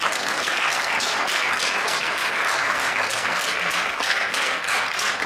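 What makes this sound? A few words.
audience applause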